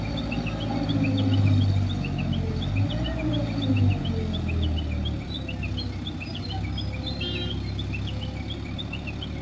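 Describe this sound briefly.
Heavy diesel engines of a crane and a truck stuck in soft earth run and rev, their pitch rising and falling as they work to free the truck.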